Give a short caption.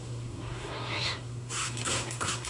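Plastic trigger spray bottle misting hair.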